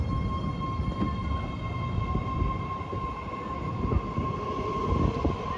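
BART train pulling out along the platform, running with a steady high whine over a low rumble of wheels on rail. A few sharp knocks come near the end as the wheels pass over the track.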